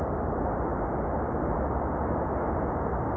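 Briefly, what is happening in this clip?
Steady noise of wind on the microphone mixed with sea waves washing against the seawall, an even rumble with no distinct events.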